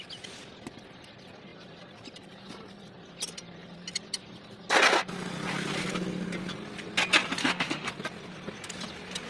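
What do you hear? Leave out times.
Metal clinks and scrapes of a box spanner and tommy bar turning the wheel hub nuts of a ten-wheeler truck.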